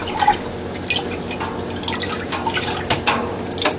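A wooden spoon stirring liquid dandelion wine must in a large stainless steel stockpot to mix in the yeast: irregular small splashes and sloshes, several a second at times.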